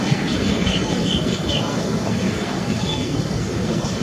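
Wind buffeting the microphone over a low outdoor rumble, with a few short bird chirps about half a second to one and a half seconds in.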